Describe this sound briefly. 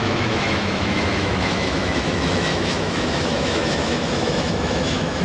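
Airbus A330 jet airliner climbing out after takeoff and passing overhead.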